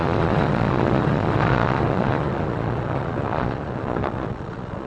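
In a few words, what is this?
motorcycle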